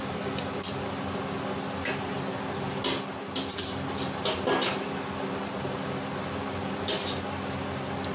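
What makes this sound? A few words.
tongs and pot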